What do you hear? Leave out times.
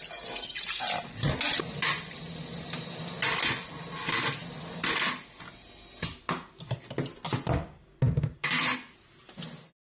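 Ceramic dishes and cutlery clinking and clattering in a sink as dishes are washed by hand and set in a rack.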